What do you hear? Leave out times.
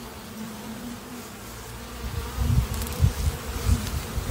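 Honeybee colony humming steadily, the faint drone of many bees over an open hive.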